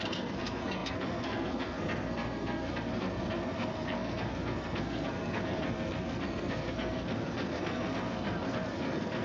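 Brush-roller peeling and washing machine running with a load of cassava roots under a water spray: a steady motor and roller hum with a constant tone, and a continual clatter of roots knocking against the rollers and each other.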